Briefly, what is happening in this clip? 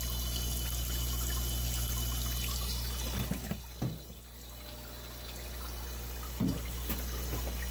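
Water pouring and trickling into a live-bait minnow tank, with the aerated water bubbling and a steady low hum underneath.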